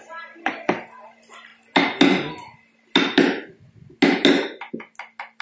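Wooden mallet striking a carving chisel into a wooden relief panel: irregular sharp knocks, several in pairs, then a quick run of lighter taps near the end.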